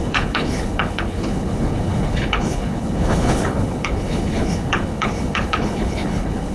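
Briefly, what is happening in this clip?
Chalk writing on a blackboard: a string of faint short taps as letters are struck.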